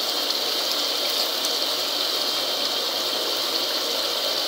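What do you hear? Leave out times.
Chicken and spiced masala frying in oil in a karahi: a faint, steady sizzle and bubbling.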